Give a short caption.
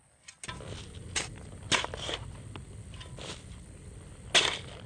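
A few isolated sharp knocks over near-quiet.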